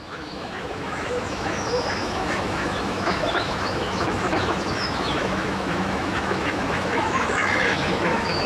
Soundscapes > Nature
A morning recording at Wolseley Nature Reserve, Staffordshire. Zoom H6 Studio, Mono. XY Mics.
human-voices, birds, field-recording, children